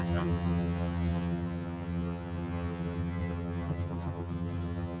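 Armored Chevrolet Suburban driving fast on a dirt road, heard from inside the cabin: a steady low engine hum under tire and road rumble. One tire has been shot flat and is running on its run-flat insert.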